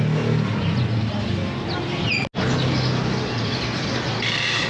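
Outdoor street-market ambience: a low hum of distant voices and traffic, with a few short chirps. About halfway through, the sound drops out suddenly at an edit cut, then the murmur resumes with a brief hiss near the end.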